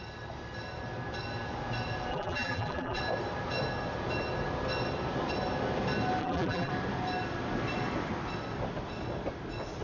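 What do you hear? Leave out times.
Leslie RS-5T five-chime horn on a GE 44-ton diesel locomotive sounding a series of blasts.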